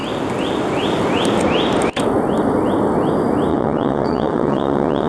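Forest ambience: a high chirping call, a short rising note repeated about twice a second, over a steady hiss. The sound drops out for an instant about two seconds in.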